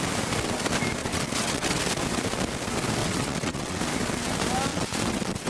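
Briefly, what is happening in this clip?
Indistinct talking over a steady background hubbub in an airport terminal, with frequent crackles through the noise.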